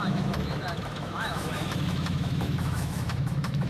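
Mercury Mountaineer SUV's engine running loudly as it drives up and pulls into a parking space, a deep steady rumble: loud enough to hear from a mile away. The engine is so tired that it is expected to stall if the car stops.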